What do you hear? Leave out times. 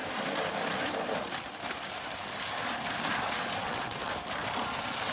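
Tractor-mounted Seppi Miniforst shredder working through pruning branches and brush, its rotor chewing the wood into fine chips over the tractor's engine.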